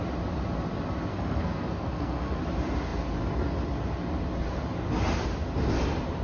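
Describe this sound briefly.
Inside a Bombardier Flexity light-rail car running at speed: a steady rumble of wheels on rail, with faint electric whines that shift in pitch.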